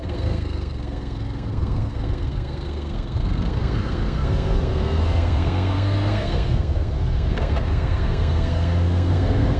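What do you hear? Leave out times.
Yamaha YS125's single-cylinder four-stroke engine running while the motorcycle is ridden. Its note rises and falls with throttle and gear changes.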